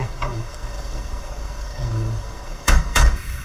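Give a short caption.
Squid and vegetables sizzling in a hot frying pan while a wooden spoon stirs and scrapes them through red pepper flakes.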